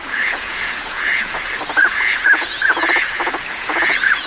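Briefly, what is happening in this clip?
Northern pintail calls.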